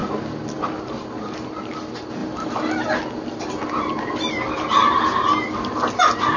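A domestic animal's calls in the background: wavering, pitched cries that begin about four and a half seconds in, with one sharp, loud cry about a second later.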